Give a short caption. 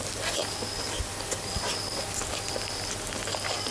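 Close-miked chewing and small wet mouth clicks of someone eating fried rice, with light taps of a wooden spoon.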